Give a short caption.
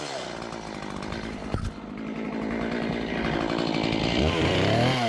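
Stihl MS170 two-stroke chainsaw cutting through branches, its engine revving up and dropping back several times.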